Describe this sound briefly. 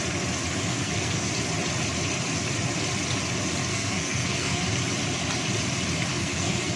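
Kitchen range-hood extractor fan running steadily while pieces of flour-coated fish sizzle and crackle in hot oil in a wok.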